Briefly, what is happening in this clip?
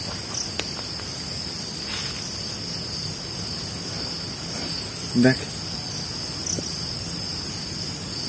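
Crickets and other night insects chirring steadily at a high pitch.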